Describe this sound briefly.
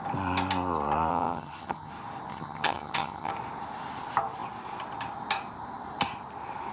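Metal tool clicking and clinking in short irregular bursts as the bolts on a BMW 340i's exhaust valve bracket are tightened down in small turns.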